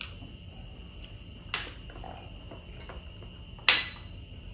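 Tableware knocks: two light clinks, then about four seconds in a sharp clink with a short ring as a metal spoon strikes a ceramic bowl.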